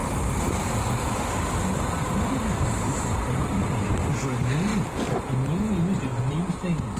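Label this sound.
rumble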